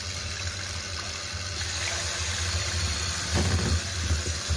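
Electric hand mixer running steadily, its two beaters whipping egg whites in a glass bowl into meringue.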